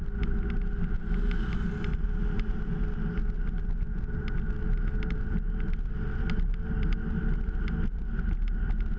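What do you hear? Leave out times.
Motorcycle engine running steadily while riding, over a constant low rush of wind and road noise.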